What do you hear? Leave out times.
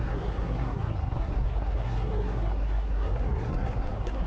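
Honda scooter running as it pulls away and rides along a lane, with a steady low rumble that grows gradually louder as it gathers speed.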